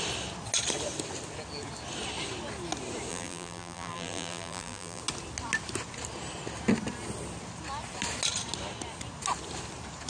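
Several sharp, scattered clicks and knocks of softball infield practice, the loudest about half a second in and about six and a half seconds in, over steady outdoor background noise and faint distant voices.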